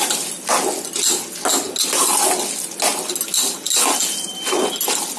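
Steel spoon clinking and scraping against a stainless steel bowl as thick curd rice is stirred and mixed, a sharp clink about twice a second.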